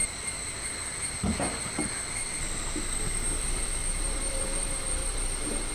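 Wooden rolling pin rolling over a sheet of peanut-jaggery candy on a wooden board: a steady rumble with a few knocks, the loudest a little under one and a half seconds in.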